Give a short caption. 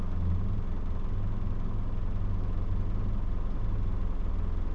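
Land Rover Defender 90 engine idling steadily with the vehicle standing still: an even, low rumble.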